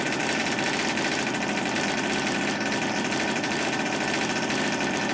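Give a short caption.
OBR 57cc twin-cylinder two-stroke engine of a large-scale RC buggy, running steadily at idle and really loud. The engine is freshly converted and not yet run in; it is running rich, its carburettors not yet fine-tuned.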